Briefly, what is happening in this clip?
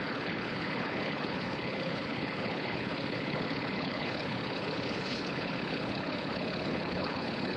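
A crowd of small two-stroke moped engines idling and running together: a loud, steady, continuous engine din.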